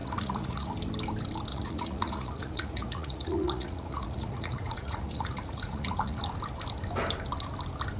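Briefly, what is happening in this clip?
Stream water trickling, with many small drips and splashes.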